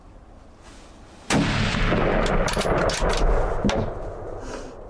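A gunshot about one and a half seconds in, the shot at a whitetail buck, followed by about two seconds of loud noise full of sharp clicks and knocks, with a last sharp click near four seconds before it dies away.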